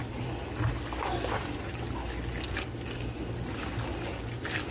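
Spatula stirring a creamy tuna, corn and mayonnaise mixture in a plastic bowl: faint wet squelching with a few light knocks, the first a little under a second in.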